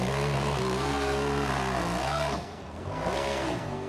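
A side-by-side UTV's engine revs hard under throttle, its pitch rising and falling. About two and a half seconds in it eases off briefly, then revs back up.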